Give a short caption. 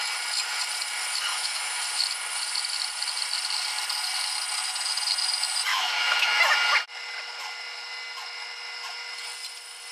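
Woodworking power tools cutting and shaping maple stock, heard as several separate shots that start and stop abruptly.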